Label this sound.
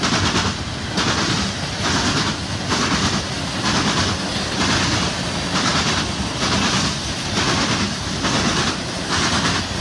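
freight train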